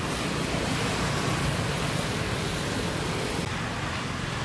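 A steady rushing noise with a low rumble beneath it. No distinct sounds stand out from it.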